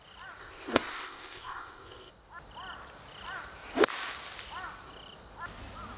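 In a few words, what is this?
golf club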